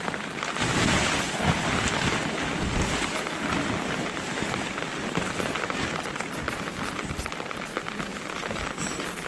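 Rain pattering on a Snowline tent's fabric fly: a steady hiss of many small drop ticks.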